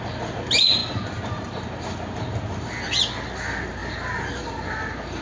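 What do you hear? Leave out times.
Caged parrots squawking.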